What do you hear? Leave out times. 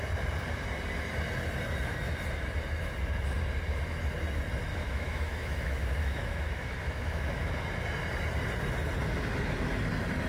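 Freight train of intermodal container wagons rolling past: a steady low rumble of wheels on rail with a high ringing note over it.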